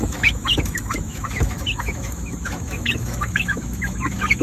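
Young chickens and silkies cheeping while they feed, many short high calls in quick succession from several birds.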